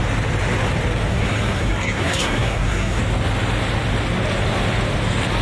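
A tour boat's engine running steadily, a low hum under a continuous rush of water and wind.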